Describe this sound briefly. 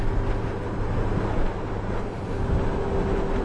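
Honda Gold Wing touring motorcycle cruising at highway speed, heard from the rider's seat: a steady engine hum under heavy wind and road noise.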